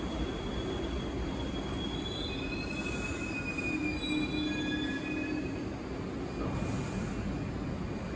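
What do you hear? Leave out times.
New York City subway 1 train of R62A cars running along the station platform: a steady rumble of steel wheels on rail.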